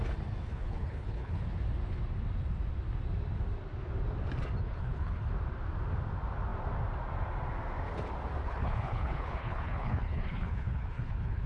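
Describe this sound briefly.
Steady low wind rumble on a bicycle-mounted camera's microphone while riding, with a handful of sharp clicks and knocks from the bike over cracks in the path.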